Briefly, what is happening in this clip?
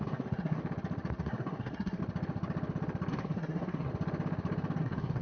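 Small fishing boat's engine running steadily under way, a fast even beat of firing pulses.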